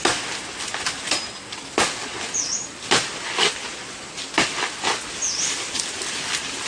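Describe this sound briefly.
A blade chopping into a banana plant's trunk: about a dozen sharp strokes at uneven intervals.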